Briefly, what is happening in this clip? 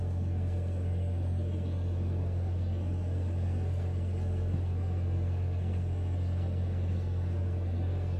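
Steady low engine drone that does not change in pitch or level, with faint bird chirps above it.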